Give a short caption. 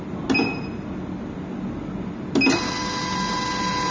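686A keyboard cash register being keyed in: about a dozen separate key presses, each with a short beep.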